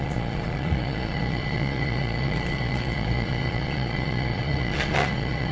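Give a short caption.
Steady low hum of room tone with a few faint clicks and taps, a metal fork against a bowl as fettuccine is twirled.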